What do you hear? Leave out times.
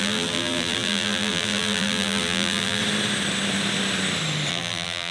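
Light super stock pulling tractor's engine running at full throttle under load as it drags the weight-transfer sled.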